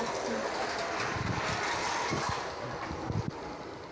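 Muffled rustling and handling noise, with a few soft low thumps near the end, the loudest about three and a half seconds in.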